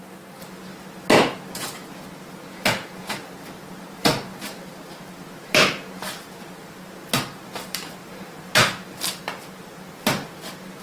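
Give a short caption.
Lump of moist clay being spiral-wedged by hand on a wooden bench.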